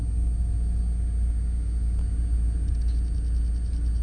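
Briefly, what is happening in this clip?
Steady low rumble of a passenger train rolling slowly on the rails, heard from inside the coach.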